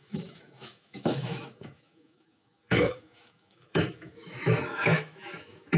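iOptron CEM120 equatorial mount being lowered and fitted onto the head of a steel pier: a series of separate knocks and clunks of metal on metal with handling noise, the sharpest about two and a half seconds in and the loudest a little after five.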